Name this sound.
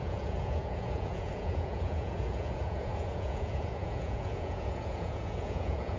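freight train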